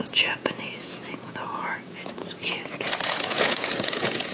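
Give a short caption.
Tissue paper and plastic snack wrappers crinkling and rustling as they are handled while a snack box is unpacked.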